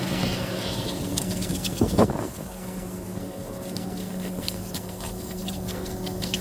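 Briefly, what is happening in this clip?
A cloth rag rubbing and scuffing over a steel spare wheel and tyre.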